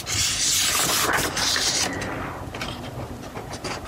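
Paper pages of a thin colouring book being turned, rustling and brushing against each other, busiest in the first two seconds and softer after.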